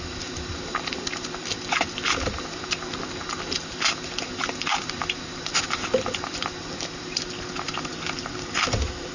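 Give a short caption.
Close-miked eating of cheese-covered tteokbokki: soft chewing with scattered sharp clicks and taps.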